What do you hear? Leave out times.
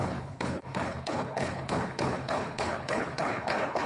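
Claw hammer driving joist hanger nails through a metal rafter hanger into a wooden rafter.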